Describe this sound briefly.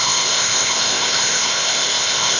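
Bombardier Dash 8 Q400 turboprop engines at take-off power.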